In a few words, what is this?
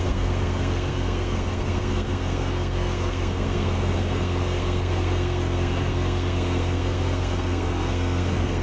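buggy engine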